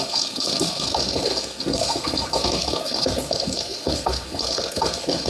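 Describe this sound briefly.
Rainwater run-off gushing and splashing down a channel into a dam: a steady rushing of water with constant small splashes.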